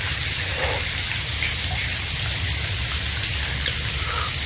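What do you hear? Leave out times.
Steady high-pitched insect chorus droning without a break, with scattered short calls from other animals over it.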